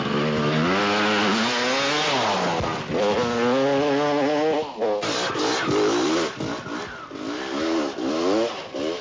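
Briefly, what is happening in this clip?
Off-road motorcycle engines revving hard on a dirt climb.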